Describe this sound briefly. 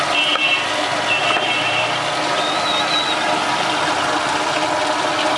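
Steady hiss of chicken skewers shallow-frying in oil on a flat griddle, mixed with busy street traffic noise.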